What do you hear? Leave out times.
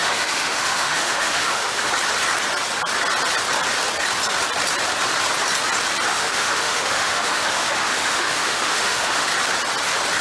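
Hail pelting down steadily into a swimming pool and onto the gravel and plants around it: a loud, even hiss of countless small impacts and splashes that keeps up without a break.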